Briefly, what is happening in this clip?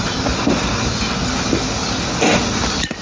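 Batting-cage sounds.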